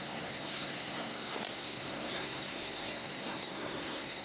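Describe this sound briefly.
Steady high-pitched drone of insects.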